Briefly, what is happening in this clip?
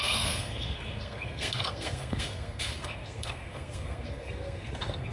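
Ratchet spanner clicking in repeated strokes as it turns the forcing screw of a gear puller, drawing the crank off a rice transplanter.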